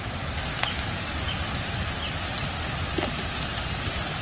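Burning dry brush in a field fire: a steady rushing noise with scattered crackles and pops.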